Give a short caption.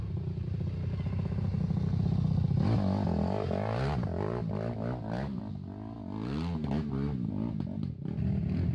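Dirt bike engines revving hard on a steep muddy climb.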